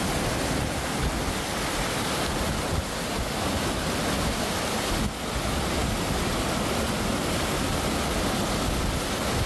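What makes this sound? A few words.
stream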